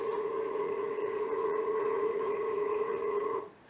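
Revopoint dual-axis turntable's motor rotating the table 18 degrees: a faint, steady whine that cuts off shortly before the end as the move completes.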